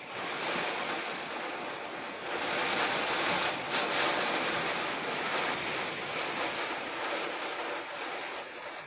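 Rain falling as a steady hiss that swells about a third of the way in and eases off near the end.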